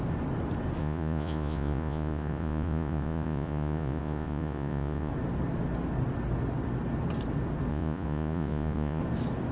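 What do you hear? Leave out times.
Steady low outdoor rumble with a faint steady hum over it and a few faint ticks.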